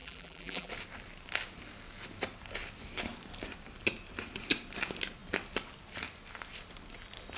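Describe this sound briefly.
Close-miked biting and chewing of toasted smoked chicken garlic bread: irregular crisp crunches and wet mouth clicks.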